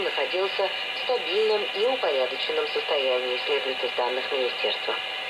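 A shortwave broadcast station speaking in a language that sounds Russian or Eastern European, played through a home-built shortwave receiver's loudspeaker. A sharp IF filter narrows it, so the voice sounds thin, with a steady hiss underneath.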